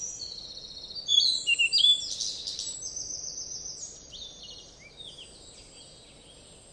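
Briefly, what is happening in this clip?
Birds singing.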